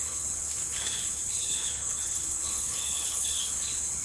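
Steady, high-pitched chorus of insects such as crickets, unbroken throughout.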